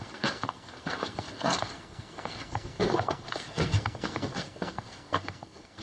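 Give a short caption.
Footsteps on the rubbly rock floor of a mine tunnel with a person's panting breath, coming as irregular short scuffs and breaths while walking quickly.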